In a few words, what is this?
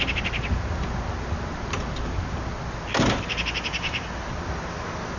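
knock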